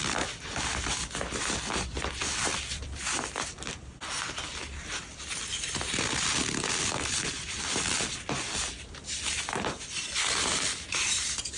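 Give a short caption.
Broken tiles of pressed powder being crushed: continuous crisp crunching and crumbling, with frequent sharp cracks.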